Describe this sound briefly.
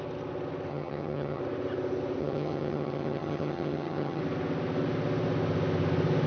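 Diesel locomotive hauling passenger carriages, approaching and passing close by.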